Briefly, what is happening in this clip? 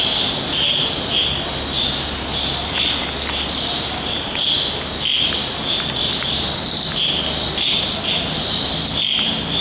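Crickets and other insects trilling steadily in several high pitches, with short repeated chirps.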